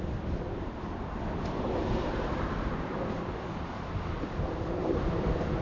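Wind on the microphone over the steady wash of surf on the shore, with cars passing on the road alongside.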